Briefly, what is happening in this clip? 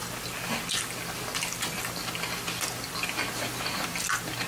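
Close-miked chewing and biting of a double cheeseburger, with many short mouth clicks scattered through. A low steady hum runs underneath.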